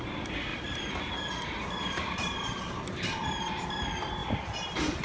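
Boat of a dark water ride moving through its channel: a steady rush of water and machinery noise with short, high, falling squeaks repeating about twice a second, and a steadier whine joining in about three seconds in.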